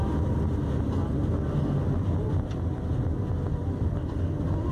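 Steady low rumble of a taxi's engine and road noise, heard from inside the cab.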